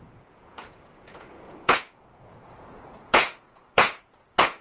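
Pneumatic nail gun firing nails into the corner of a wooden window frame: four sharp shots, one about two seconds in and three close together near the end, with a few faint clicks before.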